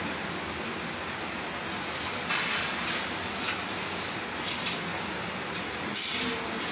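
Steady industrial noise of a welding and fabrication shop: machinery and ventilation running, with a brief louder hiss near the end.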